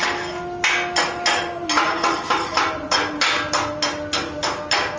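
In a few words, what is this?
hammer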